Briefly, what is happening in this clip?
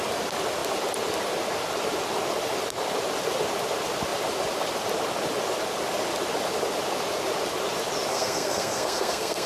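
Small wood campfire crackling.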